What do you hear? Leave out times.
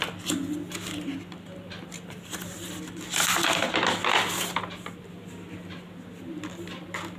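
Paper rustling and light clicks as hands lift and press down paper flaps glued into a spiral-bound scrapbook.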